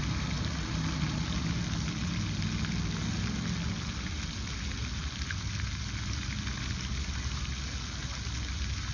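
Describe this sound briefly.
Steady splashing hiss of a pond fountain aerator's spray, over a low rumble.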